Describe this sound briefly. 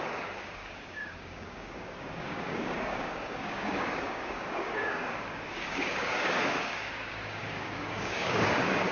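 Sea waves breaking and washing on a beach.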